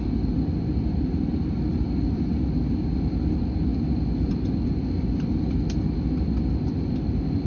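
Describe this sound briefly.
Jet airliner cabin noise from a seat over the wing: a loud, steady engine and rolling rumble while the plane is on the ground.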